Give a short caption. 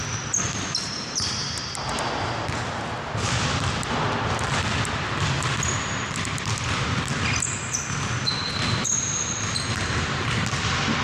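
Basketball bouncing on a hardwood gym floor, with sneakers squeaking in short high chirps as the players cut and stop.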